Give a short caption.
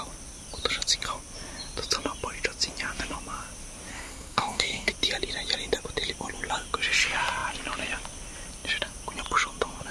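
A man whispering close to the microphone in a long run of hushed speech.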